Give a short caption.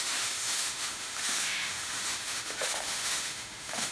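Plastic wrapping being pulled and crumpled off a machine, crinkling throughout.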